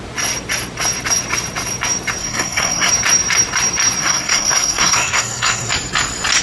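Small metallic clicks in a quick, even run, several a second for about six seconds, as the threaded parts of a pit bike rear shock absorber are screwed together by hand.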